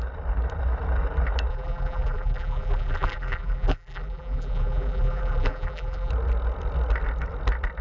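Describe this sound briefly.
Steady rumbling wind buffeting and tyre noise picked up by a handlebar-mounted action camera on a moving bicycle, with scattered small clicks and rattles.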